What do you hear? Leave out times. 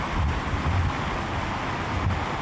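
Steady rushing outdoor noise with irregular low thumps of wind buffeting the microphone.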